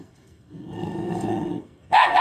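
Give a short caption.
Two-month-old Italian greyhound puppy barking at a stranger: a few sharp barks early on.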